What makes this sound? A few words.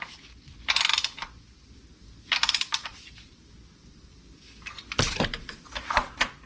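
ratchet wrench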